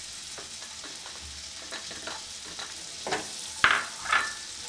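Shredded cabbage and sliced onion sizzling in melted butter in a nonstick frying pan, with a steady hiss. A slotted spatula stirs and scrapes the vegetables against the pan in short strokes, and there is a sharp knock a little under four seconds in.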